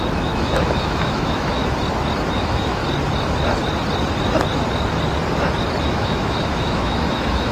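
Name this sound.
insect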